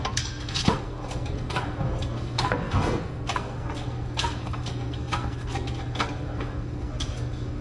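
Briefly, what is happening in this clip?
Engine hoist lifting a small-block V8 out of a truck's engine bay: a quick run of metallic clicks and clinks from the hoist's jack and the lifting chain, with a few heavier knocks, over a steady low hum.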